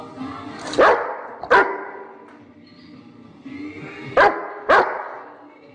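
Rottweiler barking at a kitten: six sharp barks in three pairs, each pair about half a second apart.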